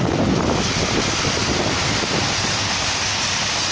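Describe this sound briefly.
Double-stack intermodal container train rolling past: steady noise of steel wheels on rails, mixed with wind buffeting the microphone.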